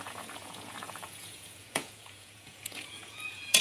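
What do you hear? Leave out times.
Soup broth bubbling at a rolling boil in a metal wok.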